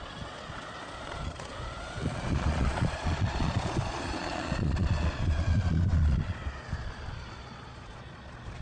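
Remote-control toy semi truck's electric drive motor and gears whining as it drives across concrete, the pitch rising slowly and then falling. A few low rumbles and knocks come in around the middle.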